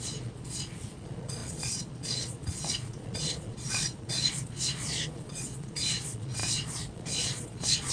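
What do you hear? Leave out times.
Fingers mixing dry rice flour, semolina and chilli powder on a flat dish.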